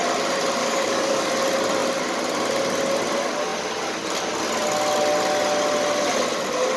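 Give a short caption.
Stump grinder running, its toothed cutter wheel chewing into a tree stump and throwing wood chips, a loud continuous grinding over the engine. The engine note sags and recovers several times as the wheel bites into the wood.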